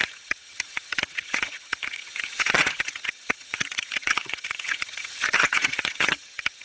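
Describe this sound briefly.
Dense, irregular crackling and clicking on the camera microphone over a steady hiss, louder in several clusters.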